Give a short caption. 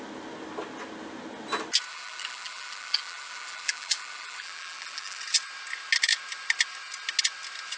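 Irregular clicks and taps of small tools and parts being handled during hands-on repair work.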